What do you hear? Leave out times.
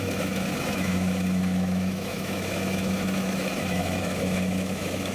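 Tracked rice combine harvester running steadily as it cuts rice in a flooded field: a constant engine hum that holds one pitch throughout.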